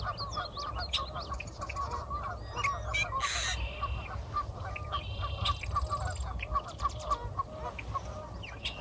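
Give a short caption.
A large flock of birds calling continuously, many calls overlapping into a constant chatter.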